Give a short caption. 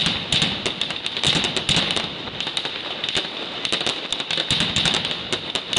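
Night mascletà: a dense, unbroken barrage of firecracker bangs and crackle, with aerial fireworks going off among them.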